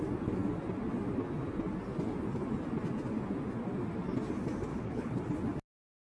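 Steady low rumble of jet airliner cabin noise, the engines and rushing air heard from a passenger seat. It cuts off abruptly about five and a half seconds in.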